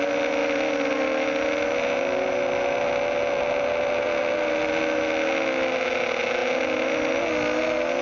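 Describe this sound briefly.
Electric motors and propellers of a Blackout Mini H quadcopter whining, picked up by its onboard camera, the pitch wandering up and down with the throttle.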